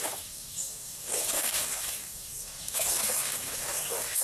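Pond water splashing and sloshing in several irregular bursts, the strongest a little over a second in.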